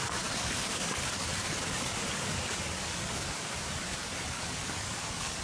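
Steady, even hiss of outdoor background noise with a few faint clicks.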